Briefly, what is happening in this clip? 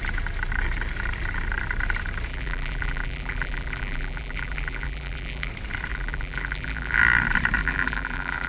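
Underwater sound picked up by a camera in its waterproof housing on a fishing rig: a steady faint hum with scattered clicks and crackles.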